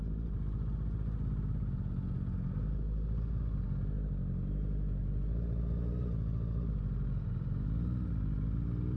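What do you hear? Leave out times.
Motorcycle engine running at low, fairly steady revs while riding slowly on a dirt track.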